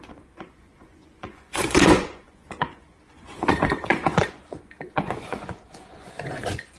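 Paper gift bag rustling and crackling as hands dig into it and pull at what is inside, with one loud crackle about two seconds in and a run of smaller crinkles and clicks after it.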